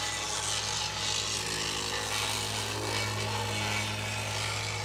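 Diesel engine of a ready-mix concrete truck running steadily, a constant low hum.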